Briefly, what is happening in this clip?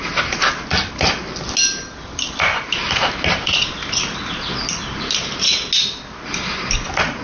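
Two metal forks clicking and scraping against each other and a wooden cutting board as cooked chicken is shredded, in many quick, irregular strokes.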